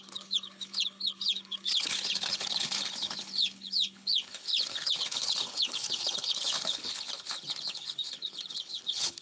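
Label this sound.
chick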